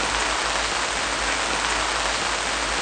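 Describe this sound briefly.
A steady, even hiss with a low hum beneath it.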